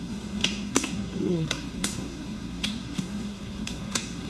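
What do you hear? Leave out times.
Close mouth sounds of someone licking and sucking sauce off her fingers: scattered wet smacks and clicks.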